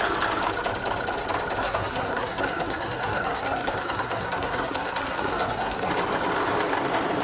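Drill press running with a step drill bit cutting a hole through an oiled metal plate: a steady grinding cutting noise over the motor's hum, with a thin high whine holding for a few seconds near the start.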